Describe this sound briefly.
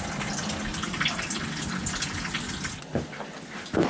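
Water dripping in a wet rock cave: faint, scattered small drips.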